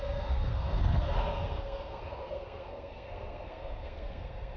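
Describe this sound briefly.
Airbus A321neo airliner's geared turbofan engines whining as it rolls along the runway.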